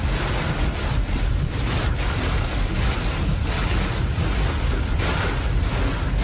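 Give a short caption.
Thunderstorm rain and wind buffeting a car, heard from inside the car.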